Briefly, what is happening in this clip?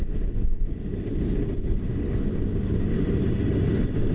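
Kubota DC-70 Plus rice combine harvester working: its diesel engine and threshing machinery running steadily under load as it cuts rice.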